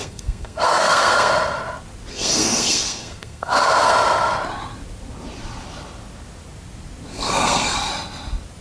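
A woman breathing hard in and out through a set of knee push-ups, about five breaths, each a short rush of air, the loudest about half a second in and about three and a half seconds in. The breaths follow the movement: in on lowering, out on pressing up.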